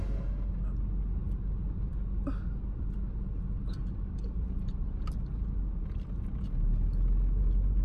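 Steady low rumble of a car with its engine running, heard from inside the cabin, a little louder near the end. Right at the start there is a short, high squeal of a voice that falls in pitch, followed by a few faint clicks.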